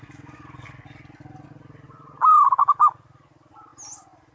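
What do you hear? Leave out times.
Zebra dove (perkutut) cooing.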